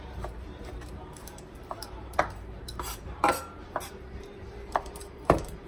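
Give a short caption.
Chef's knife chopping smoked turkey meat on a wooden cutting board.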